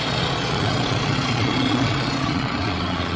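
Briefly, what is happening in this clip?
Model trains running on a layout: a steady whir of small electric motors and wheels on the rails, with a low hum underneath.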